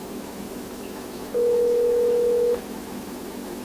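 Ringback tone from the Avaya Communicator softphone as an outgoing call rings an unanswered extension: one steady tone about a second long, starting about one and a half seconds in.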